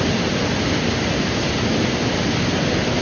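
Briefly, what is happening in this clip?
Steady rush of a shallow river running over rock ledges and small rapids.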